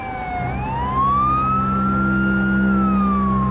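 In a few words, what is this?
siren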